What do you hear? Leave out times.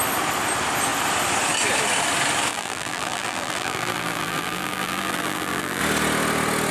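Road traffic.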